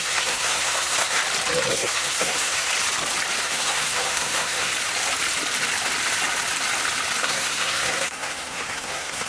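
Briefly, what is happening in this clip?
A light, steady patter of water.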